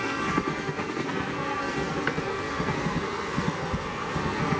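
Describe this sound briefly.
Indian Railways express passenger coaches passing close at speed, a dense rushing noise with the clatter of wheels over the rails.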